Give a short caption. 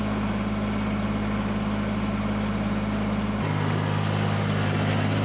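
Kubota BX2380 compact tractor's three-cylinder diesel engine running steadily as the tractor is driven.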